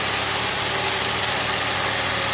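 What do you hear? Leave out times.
Steady hiss of a Cessna's intercom feed with its voice-activated headset mics closed.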